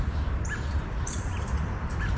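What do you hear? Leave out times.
Wild birds calling.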